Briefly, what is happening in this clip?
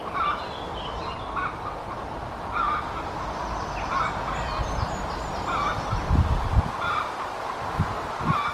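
Chicken clucking.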